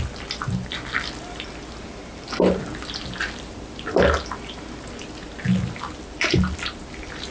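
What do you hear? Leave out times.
Wooden slotted spatula stirring thick, creamy macaroni and cheese in a ceramic baking dish: irregular wet squelches and soft scrapes and taps against the dish.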